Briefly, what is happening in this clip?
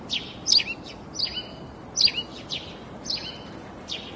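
A bird chirping over and over.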